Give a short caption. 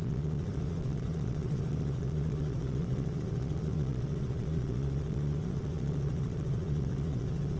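Helicopter in flight: the steady drone of its engine and rotors, with a strong low hum and higher tones held level throughout.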